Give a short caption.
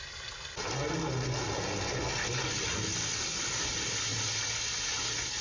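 Water gushing out of a borewell submersible pump's delivery pipe.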